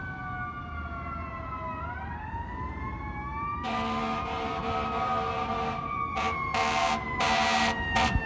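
Fire apparatus sirens wailing, their pitch gliding down and back up. From about three and a half seconds in, loud steady air-horn blasts join them, broken by short gaps, and the whole grows louder as the trucks approach.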